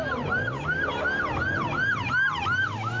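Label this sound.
police siren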